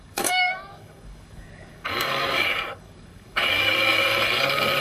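A coin is set down on the plate of an Itazura calico-cat coin bank with a light metallic clink. The bank's small electric motor then whirs in two spells, about a second and then about a second and a half, as the lid lifts and the toy cat reaches out for the coin.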